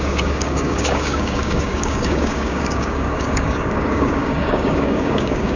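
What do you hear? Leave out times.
Shallow pond water lapping and trickling around a person working in it, a steady wash of noise with a few faint clicks.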